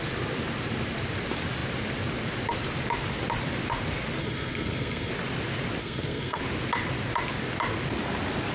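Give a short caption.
Chopping on a board.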